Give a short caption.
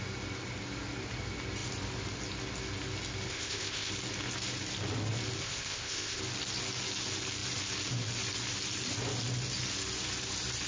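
Chopped onions and tomatoes sizzling in hot oil in a nonstick frying pan, a steady hiss.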